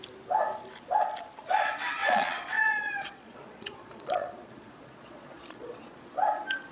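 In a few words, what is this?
animal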